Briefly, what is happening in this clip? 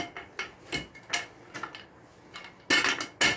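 Office-chair parts being unpacked and handled: plastic wrapping and packing foam rustling and tearing, with scattered clicks and knocks as parts are moved.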